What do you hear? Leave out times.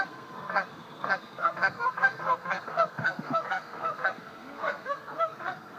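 Two geese flying overhead and honking.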